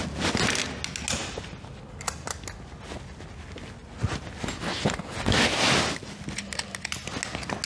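Climbing rope, harness and carabiners being handled: rope and webbing rustling, with sharp metal clicks of carabiners and a heavier thump about five seconds in. The cow's tails are being weighted from the anchor to seat and tension their barrel knots.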